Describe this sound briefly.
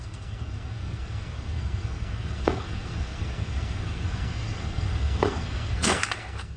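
Rifle fired repeatedly from a rest in an indoor range.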